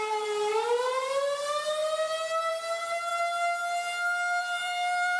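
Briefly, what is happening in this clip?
Outdoor warning sirens sounding the wail signal of a tornado-warning activation.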